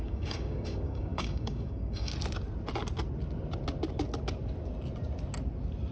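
A small hand cultivating tool scratching and scraping through potting soil in a plastic pot, making irregular quick clicks and scrapes, several a second.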